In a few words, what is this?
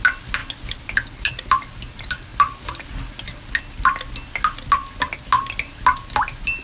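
water drips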